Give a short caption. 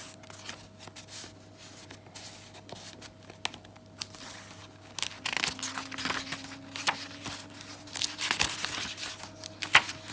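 Thick paper and card pages of a handmade junk journal being turned by hand, rustling and crinkling.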